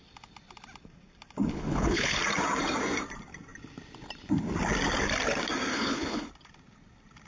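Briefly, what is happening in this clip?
Scuba diver's regulator exhaling, heard from a head-mounted camera.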